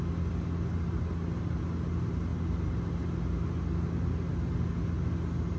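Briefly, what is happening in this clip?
Steady in-flight cabin drone of a Bombardier Dash 8 Q400 (Q402), whose twin Pratt & Whitney Canada PW150A turboprops give a constant low propeller hum over rushing airflow.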